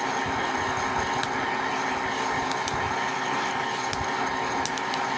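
Hot-air popcorn popper's fan and heater running steadily while the coffee beans spinning inside give sharp, scattered pops, about one a second at irregular intervals. These are the first crack of the roast, the clear popping that marks the beans reaching the first stage of roasting.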